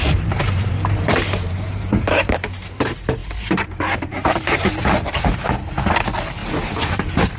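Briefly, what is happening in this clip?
Scattered clicks and knocks of plastic car interior trim being handled and slid free, over a low steady hum.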